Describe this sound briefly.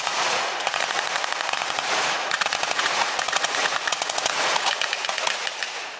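Blank-firing automatic weapons in a battle re-enactment.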